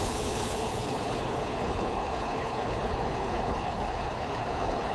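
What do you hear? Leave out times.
N700-series Shinkansen pulling out of the station, its cars rushing past close by with a steady loud rumble and a faint hum.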